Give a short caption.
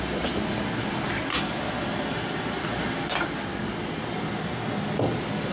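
Unboxing packaging being handled: a cardboard box, plastic sleeve and paper leaflets crinkling and rustling, with scattered light clicks and taps. A few short rustles stand out.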